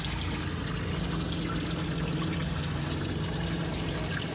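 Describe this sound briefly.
Water trickling and pouring steadily at a backyard pond and stock-tank setup, with a low hum underneath.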